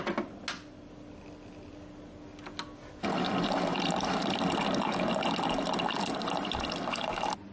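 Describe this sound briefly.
A few light clicks and knocks.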